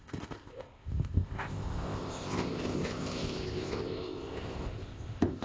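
A motor vehicle passing on the street: its sound swells about half a second in, holds, and falls away near the end. A couple of sharp knocks near the end come from items being handled.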